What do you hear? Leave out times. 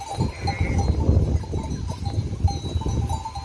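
Bells on a grazing flock of sheep ringing and clinking, over a gusting low rumble of wind on the microphone.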